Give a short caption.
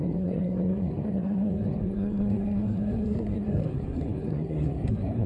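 Mercedes A45 AMG's turbocharged 2.0-litre four-cylinder engine under hard acceleration, heard loud from inside the cabin.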